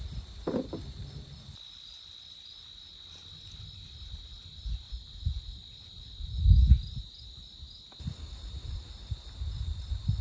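Insects chirring steadily with a high, even, pulsing note, over a few dull low thumps from digging in the garden soil, the loudest about six seconds in.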